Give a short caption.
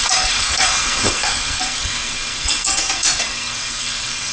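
Chopped onion and garlic with butter sizzling in a hot stainless-steel saucepan while being stirred.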